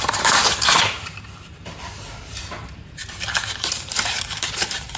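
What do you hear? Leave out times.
Cardboard toy box with a clear plastic window being opened by hand, its inner cardboard tray slid out of the sleeve.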